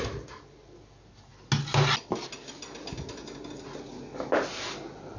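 Kitchen clatter of a metal pot and dishes: a few sharp knocks, the loudest about one and a half seconds in, over a pot of water boiling faintly.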